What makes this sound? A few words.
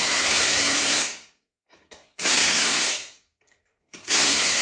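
power tool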